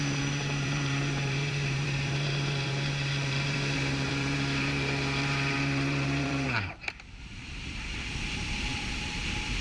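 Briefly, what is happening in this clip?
A powered glider's propeller motor runs at a steady pitch.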